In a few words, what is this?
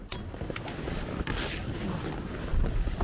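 wind noise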